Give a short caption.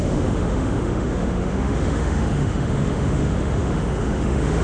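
Paramotor engine and propeller running steadily.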